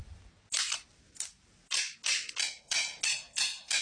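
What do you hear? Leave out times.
Pet nail clipper snapping shut on a dog's nails again and again.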